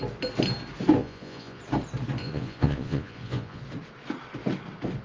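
A shop towel and rubber-gloved hands wiping the lobes of a diesel engine camshaft, a run of short, irregular rubbing strokes with light knocks.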